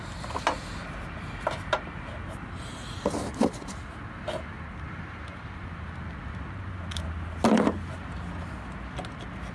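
Scattered clicks and knocks of plastic parts as headlight wiring connectors are plugged into the harness and the headlight housing is handled, over a steady low background noise. The loudest knock comes about seven seconds in.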